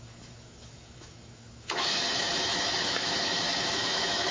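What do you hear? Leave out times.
Comet vertical milling machine's head running with its spindle turning.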